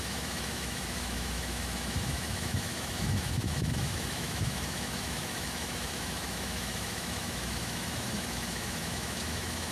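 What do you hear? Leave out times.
Holden Commodore 3.0-litre V6 idling steadily.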